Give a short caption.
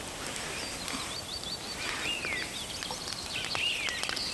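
Birds singing with short chirps in a spring forest, over scattered small clicks and knocks of hands handling camp gear.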